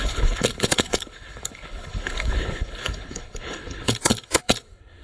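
Airsoft gunfire: sharp cracks in two quick groups of about four shots, the first about a second in and the second about four seconds in.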